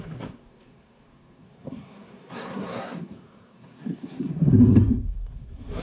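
Fabric rustling and knocks from a pop-up tackle organiser's fabric-and-frame body being handled and lifted open. The loudest rustle and knock come about four and a half seconds in, as the top is raised.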